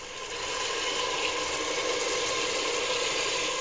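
Water being poured into a pressure cooker of frying mutton keema, hissing and sizzling steadily on the hot mince and tomato.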